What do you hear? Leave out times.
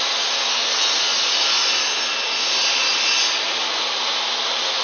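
Table saw running, its spinning blade ripping through wooden boards.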